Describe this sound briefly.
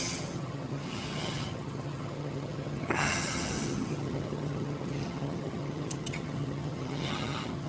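A person breathing through the nose close to the microphone.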